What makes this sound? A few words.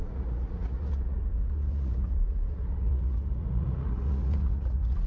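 car interior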